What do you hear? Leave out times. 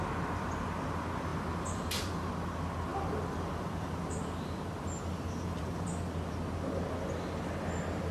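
Outdoor background noise.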